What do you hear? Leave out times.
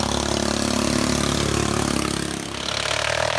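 Racing ride-on lawnmower engines running hard as mowers pass close by one after another.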